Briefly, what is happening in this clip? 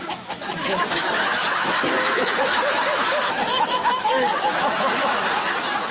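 A baby laughing hard in repeated fits over a steady noisy background.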